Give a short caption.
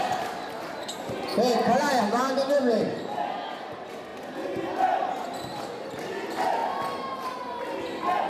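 Basketball bouncing on a concrete court during play, under a crowd of spectators shouting and talking.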